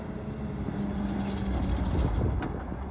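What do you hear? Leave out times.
ASV SR80 Posi-Track compact track loader's diesel engine running as the machine drives about.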